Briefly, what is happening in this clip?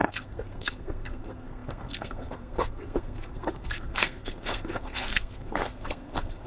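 Close-miked eating: irregular bites and chewing with many crisp, crackling crunches, heaviest in a few clusters, as crunchy raw food such as green onion stalks is bitten and chewed.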